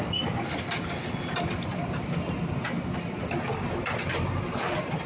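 JCB 3DX backhoe loader's diesel engine running steadily, with scattered sharp knocks and clinks at irregular intervals.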